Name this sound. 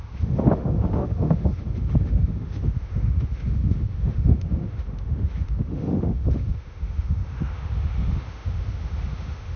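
footsteps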